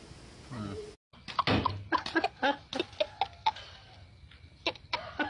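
A young boy laughing in short, choppy bursts, starting about a second in after an abrupt cut and dying away near the end.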